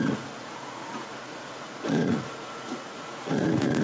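Anet A6 3D printer's Z-axis stepper motors running in short jog moves: three brief, faint buzzes, near the start, about two seconds in and near the end. The left side of the Z axis is not working properly.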